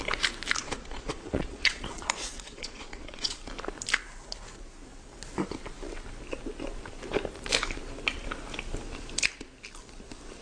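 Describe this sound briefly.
Close-miked biting and chewing of a fruit-shaped dessert, with irregular crisp clicks and wet mouth sounds.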